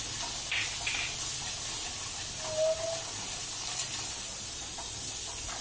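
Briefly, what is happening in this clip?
Spices sizzling in hot oil in a steel kadhai: red chilli powder and masala frying in a tempering, as a steady hiss. A steel spoon stirs through it, giving a few light scrapes and ticks against the pan.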